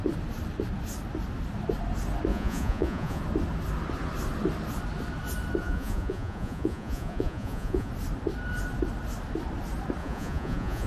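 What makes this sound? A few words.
footsteps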